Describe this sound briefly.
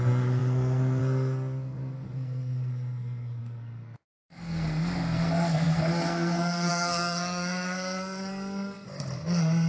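Historic competition car engines running hard as cars pass one after another, the first a Lancia Fulvia coupé's V4, with engine pitch rising on acceleration and dropping at gear changes and lifts.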